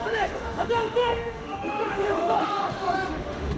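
Several voices talking over one another, chatter in a large hall.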